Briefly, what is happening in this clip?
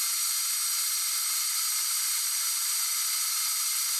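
Diamond cup wheel spinning in a Deckel FP1 milling machine spindle, grinding the cutting corners of an end mill: a steady, even hiss with several high whining tones over it.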